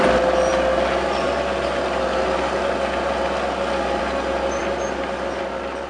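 Case IH CVX 165 tractor working steadily under load while pulling a six-furrow reversible plough through the soil, slowly growing fainter as it moves off. A few faint, short high chirps sound over it.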